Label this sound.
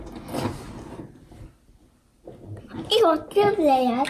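child speech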